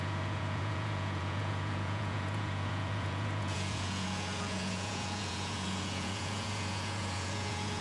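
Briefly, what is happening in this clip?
GM Detroit Diesel 4-71, a supercharged four-cylinder two-stroke diesel, running steadily as it drives a Frick sawmill's circular saw.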